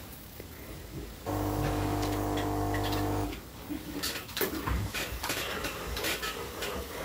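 A steady hum of several even tones starts suddenly about one and a half seconds in and cuts off two seconds later. After it come light clicks and soft taps as a cat paws and slaps at another cat lying in a vinyl bean bag.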